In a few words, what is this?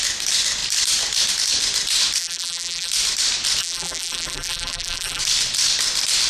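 percussion ensemble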